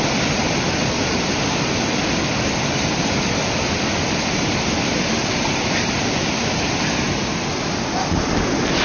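Steady rush of fast-flowing mountain stream water, a constant even hiss, with a few brief sharp sounds near the end.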